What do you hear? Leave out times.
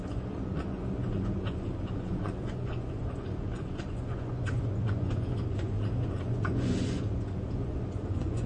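Close-up chewing of fried rice eaten by hand, with many small wet mouth clicks and smacks scattered through, over a steady low hum.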